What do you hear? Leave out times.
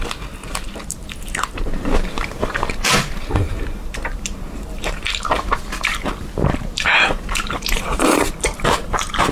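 Close-miked eating of whole shrimp in a wet chili marinade: biting, crunching and chewing, with a thick run of small wet clicks and a few louder crunches here and there.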